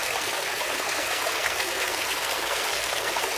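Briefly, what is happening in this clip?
Shallow brook water splashing and gurgling over rocks in a small cascade, a steady rushing sound.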